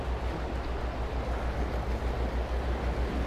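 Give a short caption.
Wind buffeting the microphone in an uneven low rumble, over the steady wash of waves breaking against jetty rocks.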